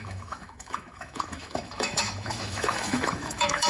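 A Presa Canario (Canary mastiff) eating wet mash from a bucket: chewing and lapping with scattered small clicks, which get busier in the second half.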